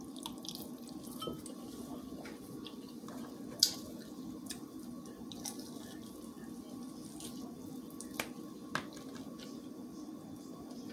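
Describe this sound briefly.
A person eating rice and chewing, with scattered sharp mouth clicks now and then over a steady low hum.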